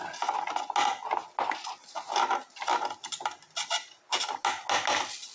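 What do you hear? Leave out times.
Irregular clicks, taps and scrapes of a soldering iron tip working the solder joints on the back of a computer motherboard, with the board knocking and shifting on the bench, while capacitors are desoldered.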